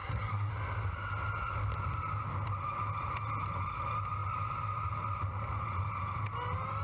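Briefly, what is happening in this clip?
Wind buffeting the camera microphone on a moving Pedego electric bike, with the hub motor's whine rising and falling in pitch as speed changes; the audio is sped up fourfold.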